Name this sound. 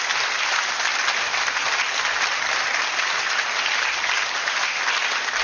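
audience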